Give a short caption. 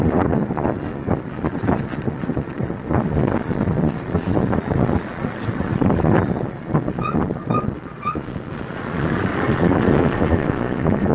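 Wind buffeting a phone microphone in gusts, with people's voices underneath.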